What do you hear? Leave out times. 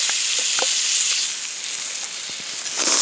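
Slices of ham sizzling in a frying pan on campfire embers: a steady frying hiss with scattered small pops.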